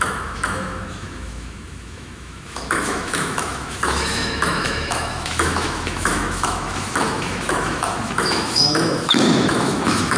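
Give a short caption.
Table tennis ball clicking off the paddles and the table.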